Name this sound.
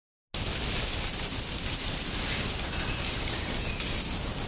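insects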